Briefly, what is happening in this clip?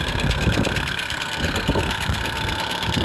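The small two-stroke engine of a 1977 Cimatti City Bike moped catches and runs.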